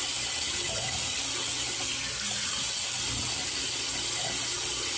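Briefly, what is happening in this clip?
Bathroom tap running steadily into the sink while the face is rinsed after a shave.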